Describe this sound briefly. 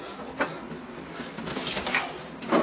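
Hard plastic clicking and clattering as parts of a Husky Connect modular rolling toolbox are handled.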